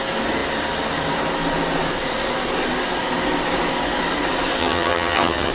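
iRobot Roomba 675 robot vacuum running, a steady whir of its vacuum motor and brushes with a light whine. A single click about four and a half seconds in, then the sound fades.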